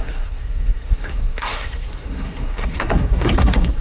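A hooked bass splashing at the surface as it is reeled in and lifted into an aluminium jon boat, with several knocks and thumps on the hull, the loudest cluster a little after the third second. A steady low wind rumble on the microphone lies underneath.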